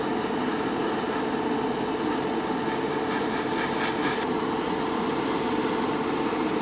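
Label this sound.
airbrush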